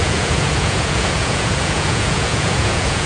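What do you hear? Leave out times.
Cheonjiyeon Waterfall pouring into its plunge pool: a steady, unbroken rush of falling water that does not change.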